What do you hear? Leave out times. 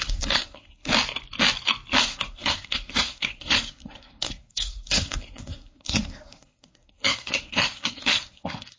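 Close-miked eating sounds of someone chewing leafy greens and enoki mushrooms from spicy malatang broth. It begins with soft, sparse chewing.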